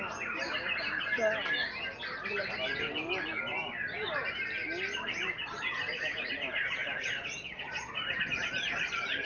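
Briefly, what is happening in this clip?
Several white-rumped shamas (murai batu) singing at once in a continuous, dense stream of rapid repeated notes, trills and whistles, with people's voices underneath.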